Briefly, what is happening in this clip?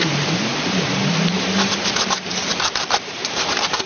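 Small steel trowel scraping wet mortar off a perforated metal board and pressing it into the joints of hollow clay bricks: irregular scrapes and sharp clicks.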